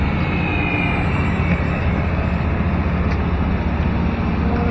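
Distant whine of an FMS 1700mm Tigercat's twin electric motors and propellers as the RC plane flies overhead, its pitch falling slightly in the first second or two, over a steady rushing background.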